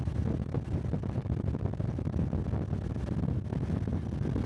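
Honda 125 cc Cub motorcycle's single-cylinder engine and exhaust running steadily while riding, with wind buffeting the chest-mounted camera's microphone.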